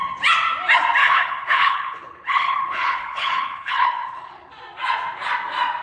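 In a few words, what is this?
dog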